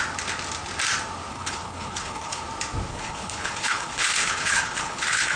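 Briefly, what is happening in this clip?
A Rubik's cube being turned by hand: an irregular run of quick plastic clicks and clacks as the layers snap round. The clicks come in groups.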